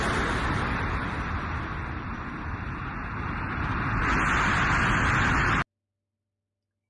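Jet airliner landing on a runway: a loud, steady engine roar that eases slightly, swells again about four seconds in, and then cuts off suddenly.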